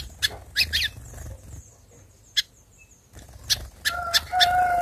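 Caged songbirds chirping in short, sharp calls among a few light clicks. About four seconds in comes a long held call that falls away at its tail, like a rooster crowing.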